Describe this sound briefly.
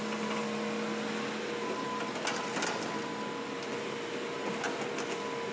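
Hitachi hydraulic excavator running steadily as it swings and lifts its bucket, a constant engine hum with a higher whine that comes and goes. There are a few sharp knocks scattered through it.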